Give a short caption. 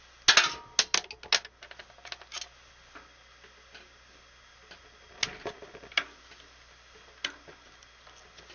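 Scattered small metallic clicks and clinks of a nut driver and loose nuts on a fan motor's through-bolts as the nuts are taken off.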